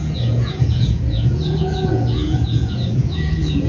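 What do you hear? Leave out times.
Mother cat purring steadily while her ten-day-old kittens nurse and are groomed against her.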